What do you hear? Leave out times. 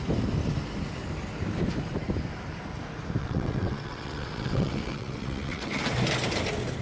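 Heavy diesel trucks driving past close by, one after another, engines running with a low rumble that swells and fades as each goes by, with tyre noise on the wet road.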